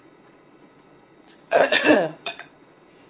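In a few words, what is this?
cough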